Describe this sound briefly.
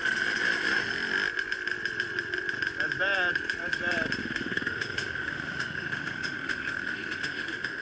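Suzuki RM250 two-stroke dirt bike engine running at low revs while ridden slowly, heard from the rider's helmet camera, with a couple of brief rises in revs.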